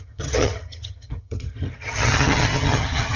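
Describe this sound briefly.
Rotary cutter blade rolling through knit fabric along a quilting ruler on a cutting mat.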